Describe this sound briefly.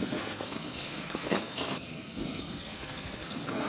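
Liquid-fuel camping stove burning under a homemade aluminium oven, running with a steady rushing hiss.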